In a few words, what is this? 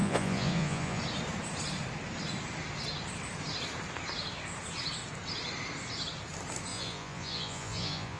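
chirping animal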